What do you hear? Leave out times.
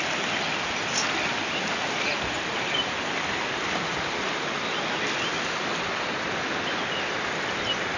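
Shallow rocky river rushing steadily over stones.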